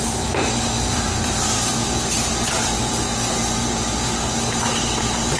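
A few light knocks and clicks of crayons being picked up and set down on a plastic table, over a steady room hum. The sharpest knock comes about half a second in and another near the end.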